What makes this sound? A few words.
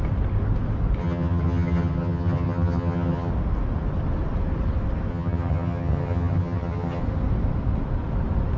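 vehicle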